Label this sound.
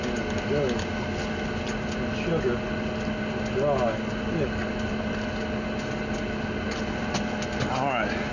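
saucepan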